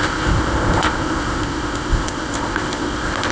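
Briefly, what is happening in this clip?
Motorcycle engine running at a steady cruise, heard from the rider's seat with road and wind noise.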